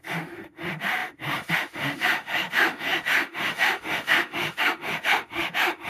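Hand backsaw cutting across the grain along a tenon's shoulder line in a wooden workpiece, in short quick strokes about three a second after a brief pause near the start.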